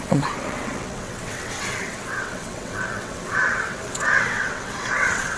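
A crow cawing faintly over and over, a run of short caws starting about one and a half seconds in.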